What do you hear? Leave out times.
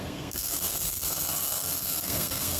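MIG welder arc crackling on steel.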